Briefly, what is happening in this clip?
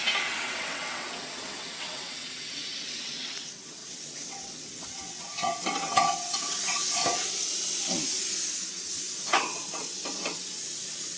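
CNC plasma torch cutting a steel pipe.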